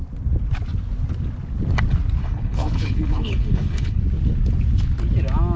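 Wind buffeting the microphone, a steady low rumble, with scattered light clicks and knocks.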